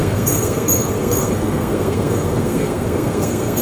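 Steady low background hum, with a few faint light clicks during the quiet chewing of a bite.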